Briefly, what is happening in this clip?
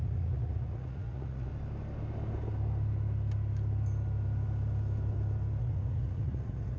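Side-by-side utility vehicle's engine running while driving at low speed over gravel and dirt: a steady low drone that eases and picks up a few times with the throttle, with a few brief clicks and rattles.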